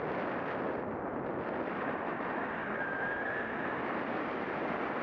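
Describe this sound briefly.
Wind rushing over an action camera's microphone in paraglider flight: a steady, dense roar of airflow noise.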